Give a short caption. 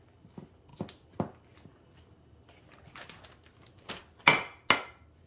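Metal spoon knocking and scraping against a glass baking dish while spreading sliced apples: a few soft taps.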